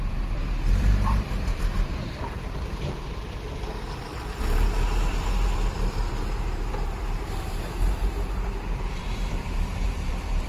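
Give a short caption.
Heavy diesel dump trucks running at low speed, a deep engine rumble that swells and eases as they crawl through mud and potholes.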